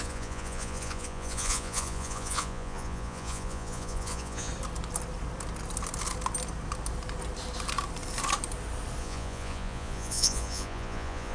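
Steady low hum inside a stationary SEPTA regional rail car, with a faint steady tone over it. Scattered light clicks and rattles throughout come from small objects handled close to the microphone.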